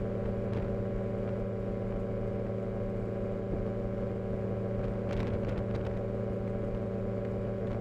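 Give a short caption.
Light aircraft's engine and propeller droning steadily in level flight, one unchanging pitch, with wind rushing over the outside-mounted microphone.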